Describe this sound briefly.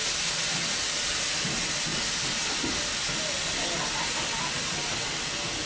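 Steady rushing hiss of wind and running noise from a moving passenger train, heard aboard.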